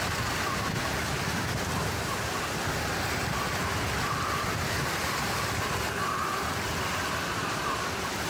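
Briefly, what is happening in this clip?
Small waves washing onto a pebble beach.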